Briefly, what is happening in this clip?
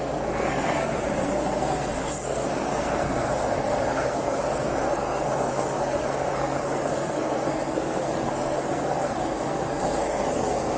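Massey Ferguson tractor engine running steadily under load, driving a PTO forage chopper that is cutting napier grass and blowing it through its spout.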